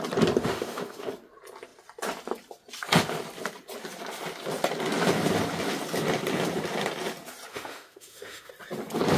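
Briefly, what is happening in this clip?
Dry plaster powder being scooped and spread by hand over a plastic sheet: irregular bursts of rustling, crinkling and scraping, with a few sharp knocks.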